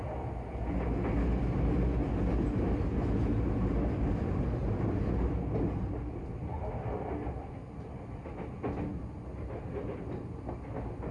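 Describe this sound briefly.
Running noise of an E257 series 0 electric train at speed, heard inside the carriage against the window glass: a steady low rumble of wheels on rails with scattered clicks over rail joints.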